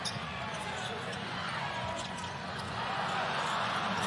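Steady basketball arena crowd noise, with a ball dribbled on the hardwood court heard as a few faint, spaced knocks.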